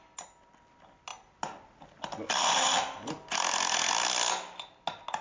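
Cordless power driver run in two bursts of about a second each, driving bolts at a walk-behind tractor's wheel hub, with light clicks and knocks of handling in between.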